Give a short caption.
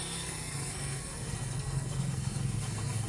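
Small motorcycle engine idling while its carburettor's air screw is turned to tune the slow idle, which had been stalling.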